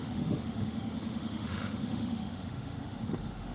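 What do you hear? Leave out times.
A vehicle engine running at steady revs, with a few short knocks and clunks.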